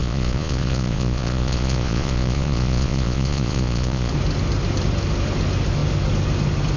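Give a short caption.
Steady low engine hum and road noise of a moving motor vehicle.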